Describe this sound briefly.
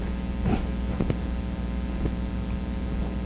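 Steady electrical mains hum.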